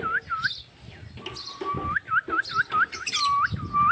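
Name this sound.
whistle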